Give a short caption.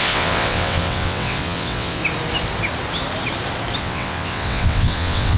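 Small birds chirping in the background as many short high calls.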